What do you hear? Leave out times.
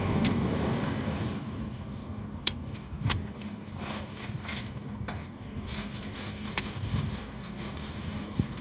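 Hand work with tools.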